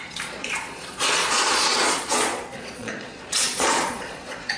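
Close-miked mouth sounds of a man eating red-braised pork belly with rice: wet chewing and lip smacking in irregular bursts. The loudest run is from about a second to two and a half seconds in, with a shorter one a little after three and a half seconds.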